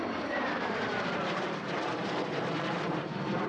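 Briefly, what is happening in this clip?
The twin Klimov RD-33 turbofan engines of a MiG-29 fighter in a low display pass.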